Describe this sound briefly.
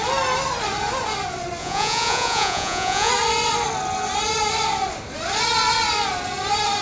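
WL Toys Q242G micro quadcopter's motors and propellers whining in flight, the pitch wavering up and down as the throttle changes.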